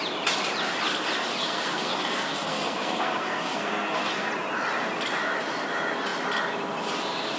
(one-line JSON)
{"title": "Bu Halimas Tomb, New Delhi, India - 02 Bu Halimas Tomb", "date": "2016-01-11 09:44:00", "description": "Morning soundscape: birds, workers, distant trains etc.\nZoom H2n + Soundman OKM", "latitude": "28.59", "longitude": "77.25", "altitude": "217", "timezone": "Asia/Kolkata"}